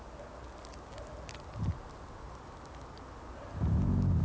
Lithuania, Utena, pine-tree speaks
pine-tree speaks and moans in a small wind
7 February 2011, 13:30